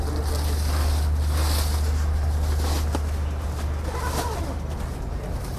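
Steady low wind rumble on the microphone, with crinkling and rustling of plastic wrap as a rolled-up car awning in its cover is handled.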